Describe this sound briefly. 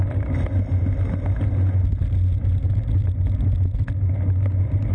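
Steady rumble of road vibration and wind picked up through a seat-post-mounted GoPro Hero 2 in its housing, with bicycle tyres on wet pavement and many small clicks and knocks from bumps and raindrops.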